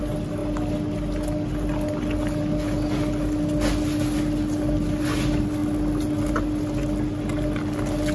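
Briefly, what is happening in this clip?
A steady machine hum, one fairly low tone with a fainter one an octave above, under scattered light clicks and knocks.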